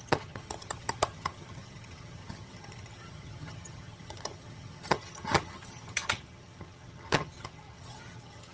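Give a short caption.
Small hex screwdriver and screws clicking against a 3D-printed RC front-axle assembly, a string of irregular light ticks and taps, over a steady low hum.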